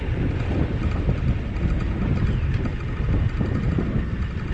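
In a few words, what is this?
wind noise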